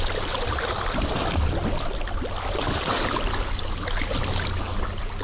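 Water splashing and sloshing as a freshly gaffed mahi-mahi is held in the sea at the side of a boat, with irregular bursts of spray. A steady low hum runs underneath.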